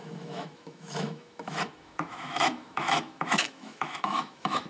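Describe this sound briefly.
Shaped hand scraper blade scraping old finish off a wooden molding, a rasping sound in many short strokes that come in quick runs with brief pauses.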